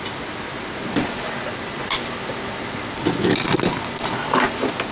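A few sharp clicks and light knocks: single clicks about a second and a half and two seconds in, then a short burst of clattering around three and a half seconds in, and one or two more clicks about four and a half seconds in.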